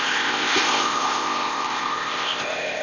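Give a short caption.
Beko RS 2121 robot vacuum running: the steady whirr of its suction fan and brushes, with a faint constant whine.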